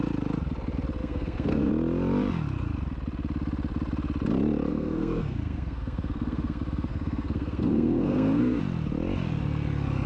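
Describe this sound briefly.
Yamaha YZ250F's 250 cc four-stroke single-cylinder engine under the rider.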